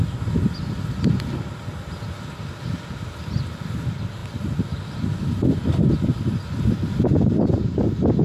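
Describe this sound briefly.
Wind buffeting the microphone in irregular gusts.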